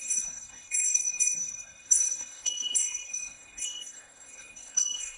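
Metal bells on an Ongole bull's neck collar ringing in irregular clusters of clear, high strikes, each dying away, as the bull moves its head.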